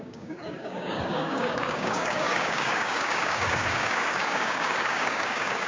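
Studio audience applauding, with some laughter, swelling in about half a second in and then holding steady.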